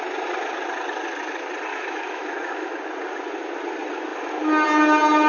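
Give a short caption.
Passenger train rolling away along the track, its wheel and rail noise slowly fading.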